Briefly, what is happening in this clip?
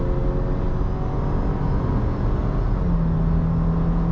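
In-cabin road noise of a Subaru Forester e-BOXER hybrid at motorway speed: steady tyre rumble and wind noise with its 2.0-litre boxer engine running underneath.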